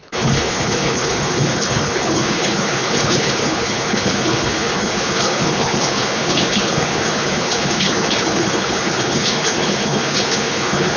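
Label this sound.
shower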